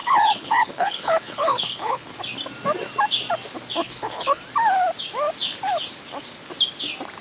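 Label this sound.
puppy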